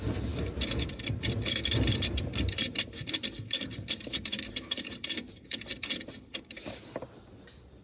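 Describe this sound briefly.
Faucet mounting hardware being tightened up under a kitchen sink by hand, in runs of rapid ratcheting clicks, with rubbing and bumping of the hoses and fittings in between.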